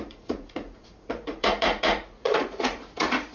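A spatula scraping and knocking against the plastic bowl of a small food processor: a quick, irregular run of short knocks and scrapes, loudest about one and a half seconds in, with the lid being set back on near the end.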